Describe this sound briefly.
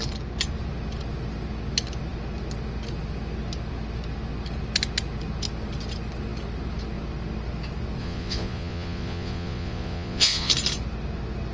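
Irregular clicks, taps and rattles of small plastic and metal fence-charger parts being handled and set down on a workbench.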